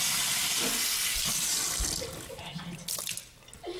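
Water running from a tap into a sink, a steady rush that fades away a little over two seconds in. A few light knocks follow near the end.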